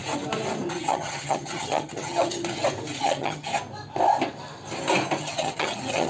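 Metal spoon stirring jowar flour into hot water in a metal pot, with repeated irregular scrapes and clinks against the pot's sides as the flour is mixed into a crumbly dough.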